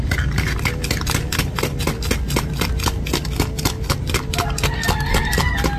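Plastic spice shaker of onion powder being shaken over raw chicken pieces: a quick, even run of clicks, about five a second, that stops just before the end.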